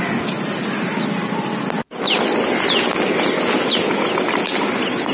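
Insects droning steadily at a high pitch, with faint scattered clicks and a few short falling chirps. The sound drops out for a moment a little over one and a half seconds in.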